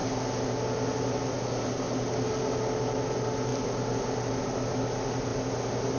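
A steady hum with hiss, holding a few low tones level, like a running fan or other machine noise in a small room.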